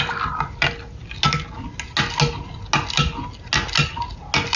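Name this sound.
spoon on bowl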